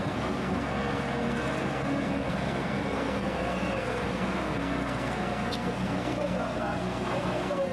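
Diesel engines of heavy vehicles, a wheel loader and large trucks, running as they drive slowly past one after another, with a voice talking over them.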